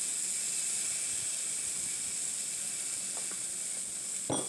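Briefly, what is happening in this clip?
Mini pancake batter sizzling on a hot flat-top griddle.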